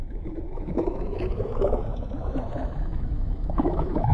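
Shore ambience of shallow water gurgling and trickling over a tidal mudflat, with a steady low wind rumble on the microphone.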